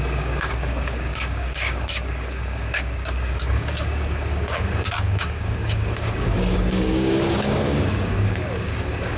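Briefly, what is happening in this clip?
Metal spoon clicking and scraping against a metal pan as a thick, creamy chicken stew is stirred, over a steady low rumble.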